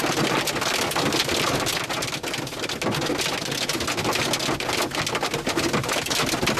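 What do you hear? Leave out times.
Wind-driven rain and hail hitting the roof and windshield of a Ford Expedition, heard from inside the cabin: a steady, dense clatter of countless hits.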